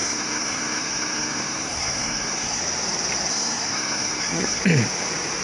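Steady high-pitched drone of an insect chorus over the hiss of forest ambience. About four and a half seconds in, one brief sound sweeps quickly down in pitch.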